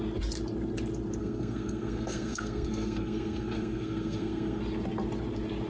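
Wooden spoon stirring rice and chicken through watery biryani masala in a stainless steel pot: soft wet stirring with a few light taps of the spoon on the pot, over a steady low hum.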